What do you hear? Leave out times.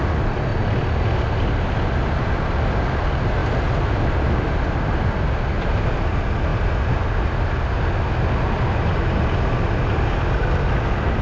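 Steady low rumble of a moving vehicle, even and unbroken throughout.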